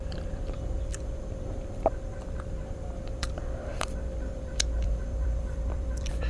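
Close-miked eating of an ice cream bar: sharp, wet mouth clicks and lip smacks scattered through, over a faint steady hum. The sound cuts in after a moment of dead silence at the start.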